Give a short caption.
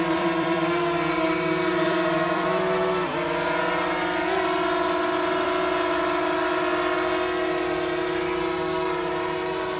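DJI Mavic Mini drone's propellers humming in flight.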